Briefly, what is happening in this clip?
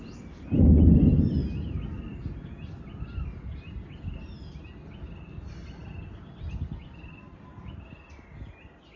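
Rumbles of thunder from an approaching storm.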